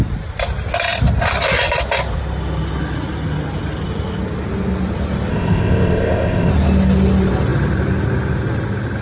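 A quick run of light metal clinks about a second in: small steel nail tools knocking together as the pick is put down and the nail nipper taken up. Later a low hum swells and fades.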